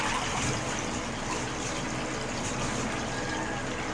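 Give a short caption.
Coconut milk poured from a metal tray through a wire-mesh strainer into a bowl.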